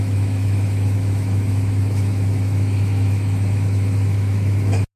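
A steady low hum with a faint hiss, unchanging, which cuts off abruptly about five seconds in.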